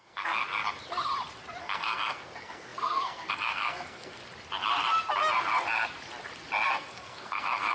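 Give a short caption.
Fishing cat meowing.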